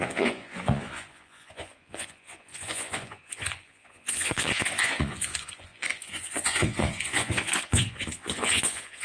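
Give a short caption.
Plastic courier packaging crinkling and tearing as it is crumpled and pulled off a cardboard box by hand, in irregular bouts with short pauses.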